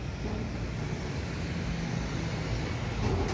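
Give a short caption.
Drum loader's 110-volt electric hoist (polipasto) running as it lifts a loaded 55-gallon drum up to a truck bed, a steady low rumble.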